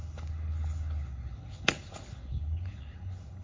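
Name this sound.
sticks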